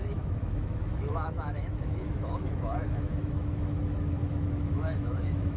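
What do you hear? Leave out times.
Heavy truck's diesel engine and road noise heard inside the cab while cruising at highway speed.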